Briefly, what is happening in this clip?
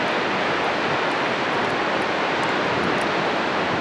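Dettifoss waterfall: a steady, unbroken rush of heavy water plunging over the cliff and churning in the gorge below.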